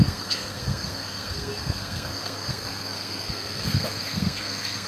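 Steady high-pitched chirring of insects, with a few soft low thumps near the start and again about four seconds in.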